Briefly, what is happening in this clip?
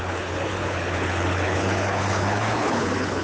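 Land Rover Discovery 2's Td5 five-cylinder turbodiesel under heavy throttle, climbing a snowy track.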